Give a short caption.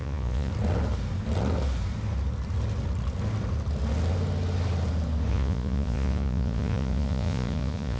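Ford Mustang drag cars idling with a deep, steady rumble at the starting line.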